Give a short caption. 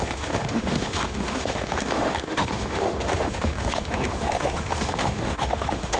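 Several horses walking on a gravel track: an irregular, continuous clip-clop of hooves on the stones.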